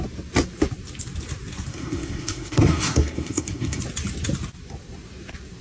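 Palette knife scraping and tapping thick paint on a palette: soft clicks and scrapes, with two sharper knocks about two and a half seconds in.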